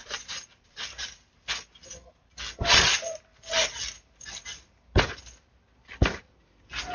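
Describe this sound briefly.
Bodies and bare feet scuffing, rubbing and thumping on a trampoline mat during grappling with a stuffed toy: an irregular run of rustles and scrapes.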